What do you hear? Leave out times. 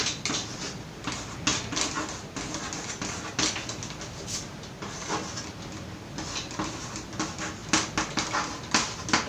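Chalk scratching and tapping on a chalkboard as a line of words is written out, in many short, irregular strokes.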